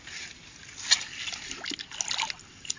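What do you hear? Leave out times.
Water splashing and sloshing in short, irregular bursts as a freshly caught carp of about 6 kg is handled in the water and put back.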